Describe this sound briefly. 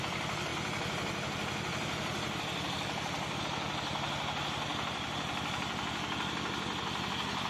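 Silage round baler and wrapper machine running steadily, a loud continuous mechanical drone.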